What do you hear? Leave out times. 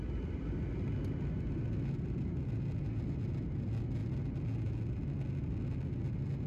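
Airliner cabin noise by the wing as the jet taxis onto the runway.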